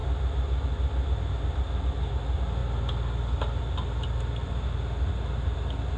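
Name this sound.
metal parts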